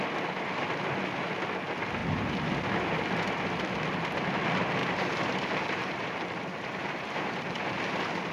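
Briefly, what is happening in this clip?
Heavy thunderstorm rain pouring down steadily.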